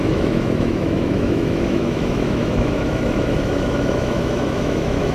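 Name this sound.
motorcycle engine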